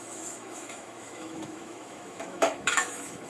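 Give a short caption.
Steel ladle stirring boiling sugar syrup in a stainless steel kadai, scraping and clinking against the pan.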